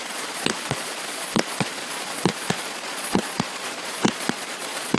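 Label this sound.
audio glitch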